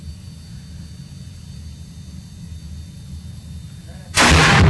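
A low steady hum, then about four seconds in a single sudden, very loud rifle shot in an indoor shooting range, with the loudness staying high after it.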